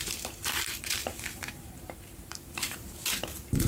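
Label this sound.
plastic bag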